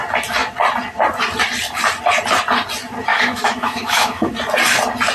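A hand stirring and kneading mashed Spanish mackerel skin paste with garlic in a plastic basin, making irregular wet squishing and scraping strokes, several a second.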